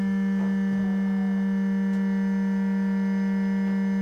Sound Room In Marjaniemi, Hailuoto, Finnland - line tilt installation 03
Hailuoto, Finland, 24 May 2012